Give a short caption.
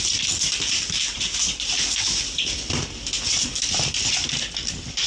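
A dachshund's claws clicking and skittering on a vinyl kitchen floor in quick runs as it scrambles around, with a few sharper knocks between them.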